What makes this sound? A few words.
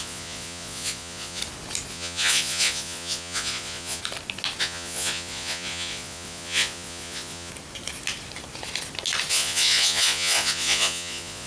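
paper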